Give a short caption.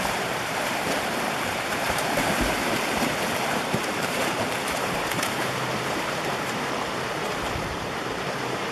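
Shallow rocky creek rushing steadily over stones, with a dog splashing and wading through the water now and then.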